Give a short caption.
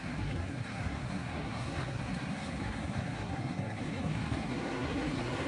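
John Deere 9560R tractor's diesel engine running steadily with a high whine, getting louder as the tractor pulls the two Miskin DW25 scraper wagons toward the microphone.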